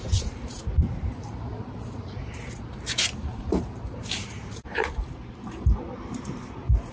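Thin plastic carry-out bag rustling and crinkling as drinks are taken out of it and set down in a car's carpeted cargo area, with several dull thumps in between.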